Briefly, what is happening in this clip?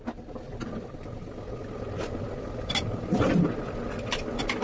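Metal clanks and scrapes of an aluminium pressure cooker's lid being taken off and of a steel ladle knocking against the pot while stirring.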